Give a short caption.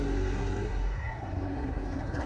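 Massey Ferguson MF50E backhoe's diesel engine running steadily as the machine works the gravel driveway.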